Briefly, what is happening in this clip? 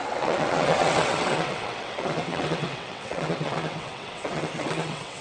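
Electric locomotive and long container freight train passing close by.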